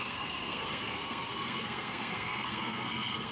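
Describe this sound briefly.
New Holland TC5070 combine harvester running at work while cutting and threshing barley: a steady engine drone under a constant rushing noise.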